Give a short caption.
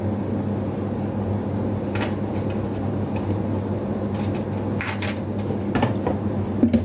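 Hard plastic parts of a faucet water filter kit and their clear plastic packaging clicking and rattling as they are handled, a handful of sharp clicks at irregular moments over a steady low hum.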